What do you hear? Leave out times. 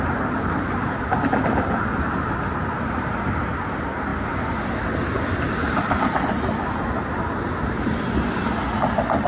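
Steady city traffic noise.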